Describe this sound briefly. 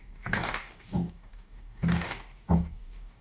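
A deck of paper cards shuffled by hand.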